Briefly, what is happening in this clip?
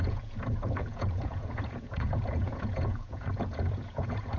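Water slapping and sloshing against a Malibu kayak's hull, with wind buffeting the microphone: a continuous uneven low rumble broken by frequent irregular knocks.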